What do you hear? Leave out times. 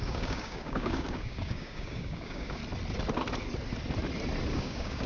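Wind buffeting a handlebar-mounted action camera's microphone as a mountain bike descends a dirt trail at speed. Under it run the tyres' rumble on the dirt and frequent knocks and rattles of the bike over bumps.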